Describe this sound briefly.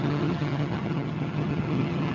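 A manual Dodge Challenger Hellcat's supercharged 6.2-litre V8, heard from inside the cabin, pulling hard in a highway roll race from about 45 mph.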